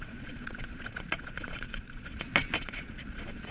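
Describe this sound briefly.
Mountain bike riding down a rough dirt singletrack: tyre noise on dirt with frequent sharp rattles and knocks from the bike over bumps.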